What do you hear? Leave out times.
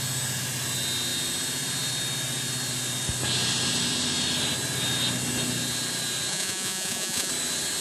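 MS Bead Mill 1L type B, a horizontal lab bead mill, running steadily.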